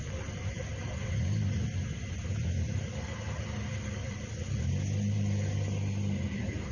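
Natural gas escaping from a gas line broken by a flood washout: a steady rushing roar with a low rumble that swells and eases.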